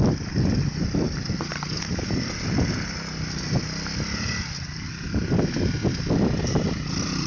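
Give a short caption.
Bashan 200cc ATV's single-cylinder engine revving up and down again and again as the quad churns through deep mud and shallow water.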